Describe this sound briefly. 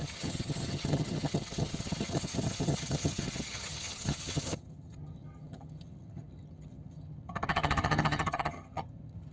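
Stick-welding arc crackling and sizzling in two long stretches.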